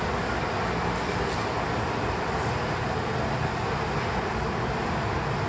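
Steady, even rushing noise with a low rumble underneath.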